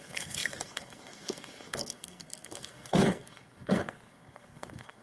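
Someone getting out of a car: scattered clicks and knocks, then a car door shutting with a loud thump about three seconds in, followed by a smaller thud.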